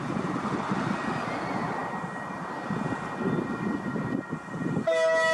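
Diesel locomotive engine running as it approaches, then its horn sounds a loud, sudden blast of several tones together near the end.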